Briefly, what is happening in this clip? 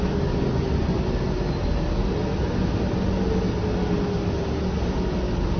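Cummins ISL9 diesel of a 2013 Gillig BRT transit bus heard from inside the passenger cabin while the bus is under way: a steady engine and road rumble.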